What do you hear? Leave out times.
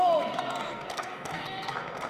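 Badminton rally: a few sharp cracks of rackets striking a shuttlecock.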